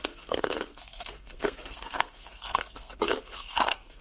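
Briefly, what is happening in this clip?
A person biting and chewing hard crushed ice.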